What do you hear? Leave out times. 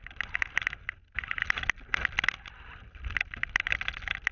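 Onboard sound of a Traxxas RC car driving through snow: the drivetrain and tyres churning, with a dense rattle from the chassis over rough ground.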